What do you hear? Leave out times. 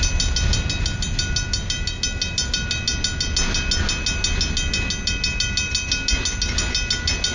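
Freight cars of a long freight train rolling past: a steady rumble of steel wheels on the rails with scattered clicks as the wheels cross rail joints. A crossing bell rings rapidly over it.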